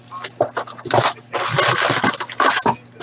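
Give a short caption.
Cellophane shrink wrap crinkling and a cardboard hockey-card box being handled and opened. A series of sharp clicks.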